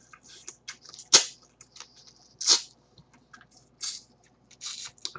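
Biting and sucking the meat out of a bundle of cooked swimming-crab legs: irregular short crackles and slurps, with one sharp shell crack about one and a half seconds in and a louder slurp near three seconds.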